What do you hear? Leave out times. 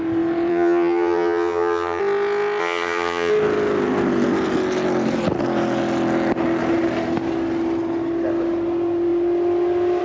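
Lotus 38's Ford quad-cam V8 racing engine at full throttle.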